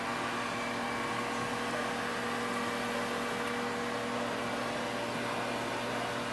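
Steady machine hum under an even hiss, with a few fixed droning tones and no changes: the room tone of running ventilation or electrical equipment.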